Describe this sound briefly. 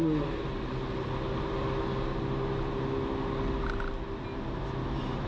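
Ferrari 458 Spider's 4.5-litre V8 pulling in gear.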